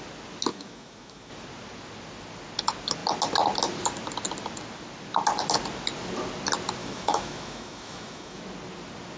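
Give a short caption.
Computer keyboard typing in about five short bursts of rapid key clicks, with quiet pauses between them.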